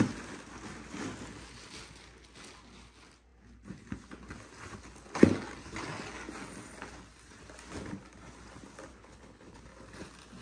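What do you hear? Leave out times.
Plastic packaging crinkling and rustling as a bidet toilet seat is unwrapped and lifted out of its cardboard box, with several sharp knocks from the box and seat being handled.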